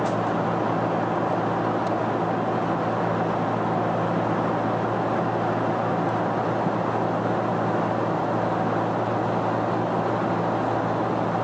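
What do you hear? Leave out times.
Steady cabin noise of a Boeing 747-400 airliner in flight: the drone of its four GE CF6-80C2 turbofans and rushing air, with a deep, even hum underneath.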